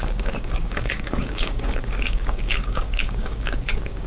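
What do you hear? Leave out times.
Close-miked eating of small sea snails: quick, irregular clicks of shells and a toothpick prying out the meat, mixed with chewing.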